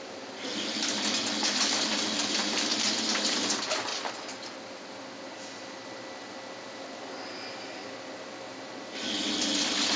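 Lathe taking a heavy high-feed turning cut in 1045 steel with a T-Feed carbide insert: two cutting passes, one from about a half to four and a half seconds in and one starting about nine and a half seconds in, each a loud, dense noise with many fine clicks as the chips break. Between the passes the machine runs with a steady hum.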